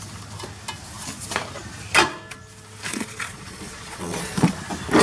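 Light metal clinks and scraping as a new drilled and slotted brake rotor is handled and seated onto the rear wheel hub, with one sharp metallic clink about one and a half seconds in that rings briefly. A louder rustling burst comes near the end.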